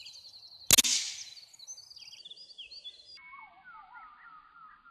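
A single .22 Short rifle shot from a Savage single-shot rifle about a second in, a sharp crack with a short tail, fired at a Kevlar helmet. Birds sing throughout.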